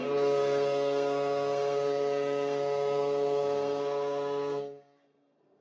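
Ship's horn sounding one long, steady blast that cuts off about four and a half seconds in.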